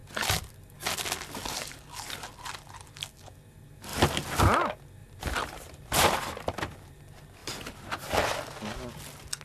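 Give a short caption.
Cat rummaging in a cardboard box of groceries: irregular rustling, crinkling and cracking of packaging and cardboard, in quick bursts.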